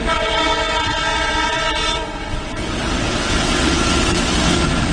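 Air horn of an Indian Railways WDM-3D diesel locomotive sounding one long chord blast of about two seconds, then a steady low rumble.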